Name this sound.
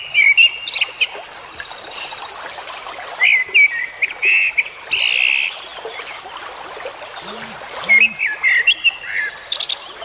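wildlife calls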